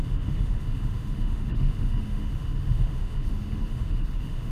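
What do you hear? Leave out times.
Steady engine and tyre noise heard inside a small car's cabin while it drives along a road: a constant low rumble with no gear changes or distinct events.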